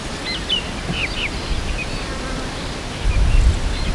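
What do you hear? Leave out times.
Wild birds chirping and calling in many short, high notes throughout, over a faint outdoor background.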